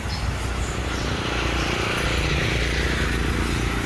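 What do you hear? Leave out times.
Motor vehicle going past.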